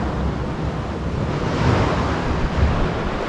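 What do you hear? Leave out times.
Ocean surf breaking on the beach.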